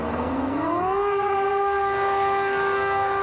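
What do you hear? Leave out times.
Aircraft engine spooling up for the takeoff run.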